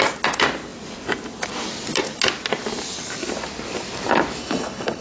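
Small plastic toy figurines tapped against a tabletop as they are hopped along, giving light, irregular clicks: a quick run of taps at the start, then a few scattered ones.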